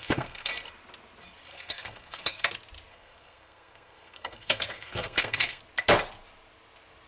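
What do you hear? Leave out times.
Scattered clicks and clinks of wires, crimp connectors and small metal and plastic parts being handled inside an opened industrial soft starter. The knocks come in loose clusters.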